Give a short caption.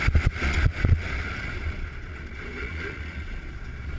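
Snowmobile engine running and blipping.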